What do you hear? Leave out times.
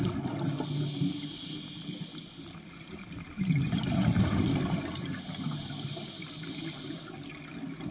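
Scuba diver breathing through a regulator underwater: a short hiss on each inhale.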